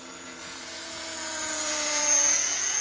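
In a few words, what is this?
RC helicopter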